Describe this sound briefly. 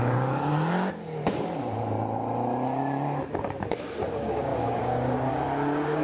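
Lancia Delta Integrale's turbocharged four-cylinder engine revving hard under acceleration.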